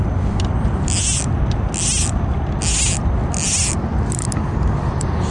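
Fly line swishing as a fly rod is false-cast: four short hissing strokes just under a second apart, then a weaker fifth, over a steady low rumble.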